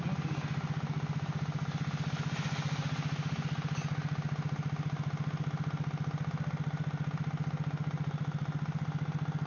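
Yamaha Mio J scooter's single-cylinder engine idling with a loud, steady clattering ("klotok-klotok"), very noisy; the mechanic puts it down to a spark plug that could be fitted too loosely, with its cap wobbling, rather than the one-way starter gear. The sound cuts off about a second before the end.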